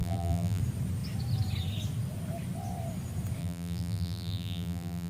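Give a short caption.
Forest birds calling.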